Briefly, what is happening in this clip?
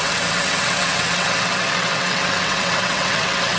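Tormach CNC mill's spindle running with a small end mill cutting a metal part, a steady hum with an even hiss over it.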